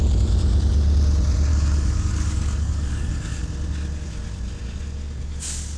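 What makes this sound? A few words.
freight train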